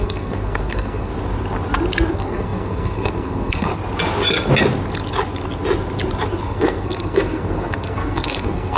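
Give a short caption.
A man biting and chewing bread close to a clip-on microphone.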